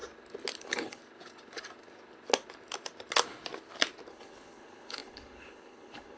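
A cardboard baseball trading-card box handled and opened by hand: scattered taps, scrapes and a few sharp clicks, the loudest about two and a half seconds in.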